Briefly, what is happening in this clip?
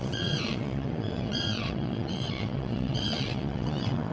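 A steady low hum.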